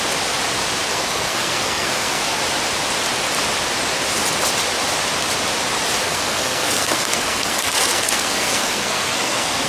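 Small stream flowing, a steady even rush of water. A few brief faint rustles come through about halfway in and again a little later.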